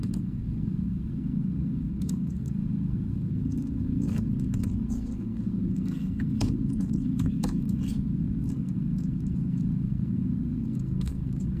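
Scattered computer keyboard keystrokes and clicks, irregular and sparse, over a steady low hum.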